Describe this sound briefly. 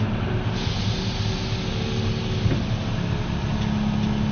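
Volvo EC380E excavator's diesel engine working under load, its pitch shifting as it digs, swings and dumps, with a few sharp knocks as the bucket loads dirt into the truck's trailer.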